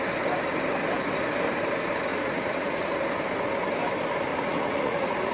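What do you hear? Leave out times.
Coach bus idling: a steady, unchanging engine hum with a constant tone running through it.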